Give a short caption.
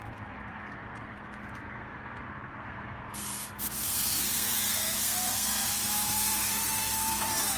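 Compressed air rushing through a high-velocity reverse spinning-ball dryer-vent cleaning tool.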